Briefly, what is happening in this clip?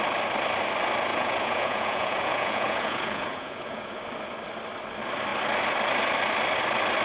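Automatic car wash's rotating brushes scrubbing over the car, heard from inside the cabin.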